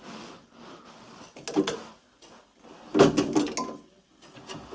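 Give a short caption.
Handling noise as multimeter test leads are clipped and pressed onto the brass terminals of an immersion heater element: irregular rustling, scraping and small clicks.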